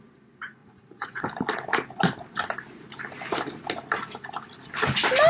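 A wooden skewer stirring white school glue and water in a plastic tub, making faint, irregular light clicks and wet squishes. Near the end a woman's loud, drawn-out call rises and then holds.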